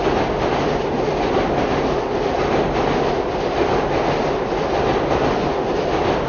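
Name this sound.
train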